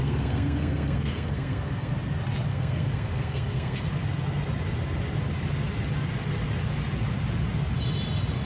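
Steady low rumble of outdoor background noise with a light hiss, a few faint ticks, and a brief high chirp about eight seconds in.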